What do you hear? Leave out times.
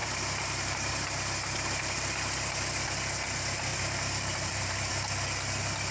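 Mahindra 7250 50 hp tractor's diesel engine running steadily under load while it drives a rotary tiller through a flooded paddy field.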